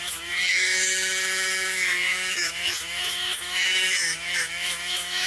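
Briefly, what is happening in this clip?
Cordless Dremel 8050 rotary tool with a diamond bit grinding a puppy's nails: a steady motor whine with many short scratchy grinding touches. The whine sags a little in pitch now and then as the bit bears on a nail.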